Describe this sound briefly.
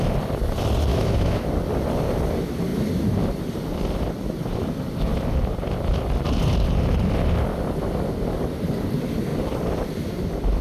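Strong wind of about 60 km/h buffeting the microphone in gusts, over the wash of sea waves.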